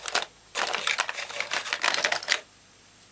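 Rummaging through a stash of makeup: lipstick cases and other small hard items clicking and clattering against each other. The clatter comes in three bursts, with a short pause about two and a half seconds in.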